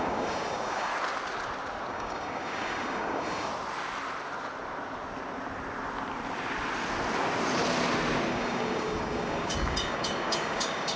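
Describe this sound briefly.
Road traffic passing.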